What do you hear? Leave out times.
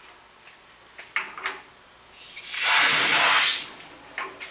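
Garden hose and its fitting knocking and rattling against a steel fuel tank as it is set up to rinse the tank out.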